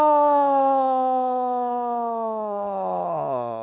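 A man's voice holding one long, drawn-out sung note that slowly falls in pitch and fades, wavering and dipping lower about three seconds in.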